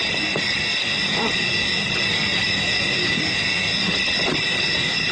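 Nighttime insect chorus: a steady, high-pitched trilling with several pitches held together. A few faint short sounds break through it.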